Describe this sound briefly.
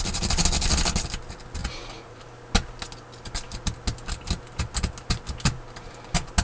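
Metal rake pick scraping and clicking rapidly over the pin tumblers of a 2-inch laminated steel padlock held under a tension wrench. It is being raked hard without the lock opening.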